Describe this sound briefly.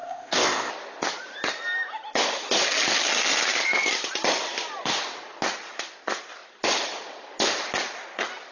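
Consumer fireworks going off.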